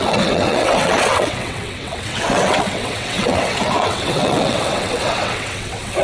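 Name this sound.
waves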